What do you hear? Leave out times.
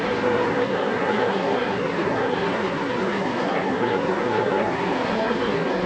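A boat's engine running steadily, heard on board: a constant low drone with a hum of several steady tones over a wash of noise, unchanging throughout.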